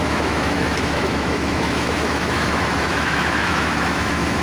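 Fire truck engine running steadily to drive its water pump, a constant drone with a broad rushing hiss over it.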